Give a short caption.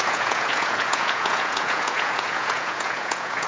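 Audience applauding.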